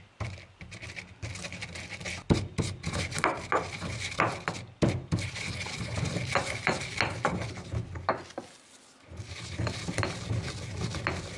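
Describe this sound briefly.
Stone pestle grinding juniper berries and spices with coarse salt in a stone mortar: a gritty rubbing and crunching broken by sharp cracks and knocks.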